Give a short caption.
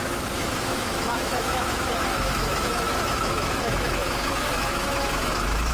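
A truck engine running close by.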